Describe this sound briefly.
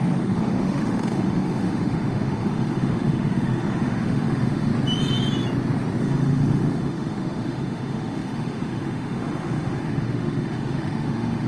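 Road traffic: many motorcycle engines running together, with heavy vehicles such as a tanker truck moving past.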